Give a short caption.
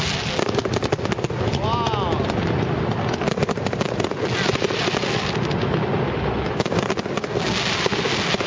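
Fireworks display with aerial shells bursting and a dense, continuous crackle of many small pops. Crowd voices murmur throughout.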